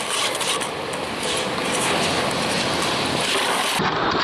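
Skateboard wheels rolling and the board scraping on concrete and asphalt, with a few light knocks.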